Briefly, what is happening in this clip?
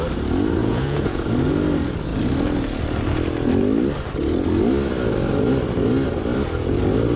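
Enduro dirt bike engine revved up and back again and again.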